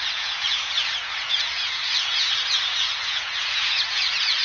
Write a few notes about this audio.
At dawn and dusk everyday without fail a large number of Ring-Necked Parakeets roost in this tree - they spend the night and then do what they do during the day and return again at dusk. Its a very noisy experience, and can be heard at quite a distance from their roost. recorded using Mixpre6 and ORTF Rode NTG5 stereo pair.